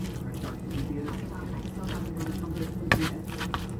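A metal spoon stirring mayonnaise-dressed shredded chicken in a plastic container: wet squishing and spoon scrapes against the plastic, with a sharper tap about three seconds in.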